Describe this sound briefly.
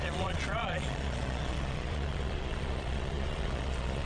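Kenworth W900 semi truck's diesel engine running, a steady low rumble heard from inside the cab.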